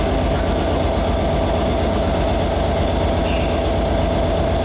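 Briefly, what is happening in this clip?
Class 67 diesel-electric locomotive with a two-stroke EMD 710 V12 engine, standing and idling: a steady low rumble with a constant whine that does not change.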